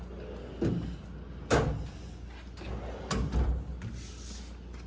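Steel drawers of a Yukon roll-cart toolbox being handled and pulled out on their ball-bearing slides, with a few knocks and clicks; the sharpest click comes about one and a half seconds in.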